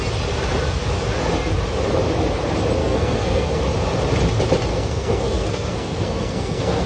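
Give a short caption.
Indian Railways ICF passenger coach running along the track, heard from inside the coach: a steady, unbroken noise of wheels on rails and the running gear, strongest in the low end.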